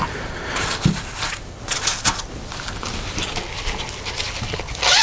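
Light handling sounds of small camera accessories and their padded zippered case: a soft knock at the start and another about a second in, then a brief rustle near the end.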